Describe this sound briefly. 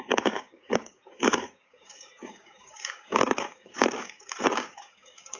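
Hard reshaped ice coated in matcha powder being chewed in big mouthfuls: a rapid, irregular run of sharp crunches.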